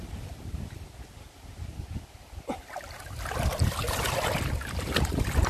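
Water sloshing and splashing as a hand-held mesh fishing net is worked through shallow muddy water and lifted, water pouring out through the mesh. Quiet at first with a low wind rumble on the microphone, the splashing builds up about three seconds in and stays loud.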